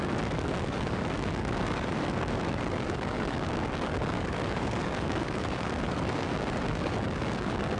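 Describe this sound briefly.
Motorboat running at speed, with wind buffeting the microphone and water rushing past the hull.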